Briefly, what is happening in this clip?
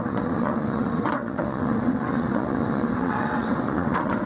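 Heavy logging machine's diesel engine running steadily at working speed while its hydraulic boom swings the Rotobec grapple saw head and clamps it onto a stump.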